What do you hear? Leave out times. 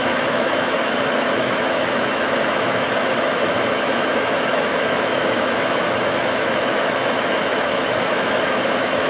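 Fume extractor's fan running steadily: an even rush of air with a faint hum.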